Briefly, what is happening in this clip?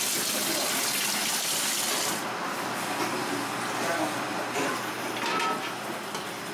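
Kitchen tap running into a bowl while goose barnacles are rinsed and rubbed by hand, their shells knocking together.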